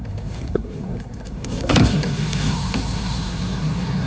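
A thump about two seconds in, then a car's electric power window motor running with a steady hum over the low rumble of the car.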